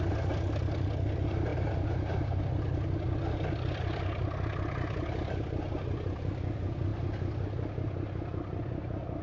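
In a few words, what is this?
diesel locomotive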